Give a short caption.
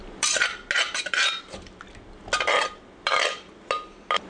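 A metal spoon knocking and scraping against a wooden mortar and a stainless steel tray as the salad is served out, with clinks of dishes.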